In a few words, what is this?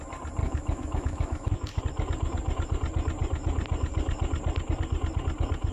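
vehicle engine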